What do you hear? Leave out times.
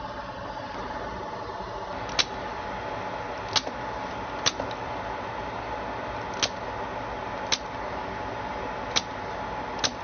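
Spring-loaded desolder pump firing against freshly soldered joints on a circuit board.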